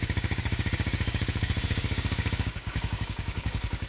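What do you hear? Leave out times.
Suzuki LT-Z400 quad's single-cylinder four-stroke engine running steadily as the quad wades through shallow water, revving up several times.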